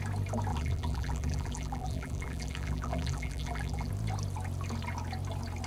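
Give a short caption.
Small fountain's water jets splashing and dripping into a shallow basin, a dense steady patter of droplets.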